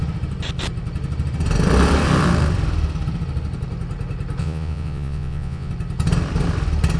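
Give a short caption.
Yamaha Mio Fazzio's 125cc air-cooled four-stroke single-cylinder engine idling steadily, with a series of short throttle blips.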